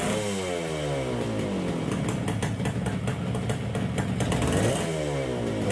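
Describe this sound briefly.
1969 Yamaha DS6's 250 cc two-stroke twin running just after a cold start and being blipped on the throttle over and over.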